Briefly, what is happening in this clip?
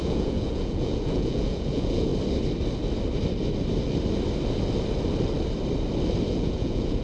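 Wind rushing over the microphone during a fast downhill ride: a loud, steady low rumble that never lets up.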